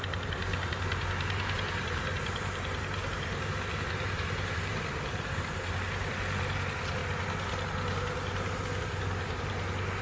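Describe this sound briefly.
Italian honey bees buzzing as they fly in and out of a wooden hive's entrance, a steady, even drone.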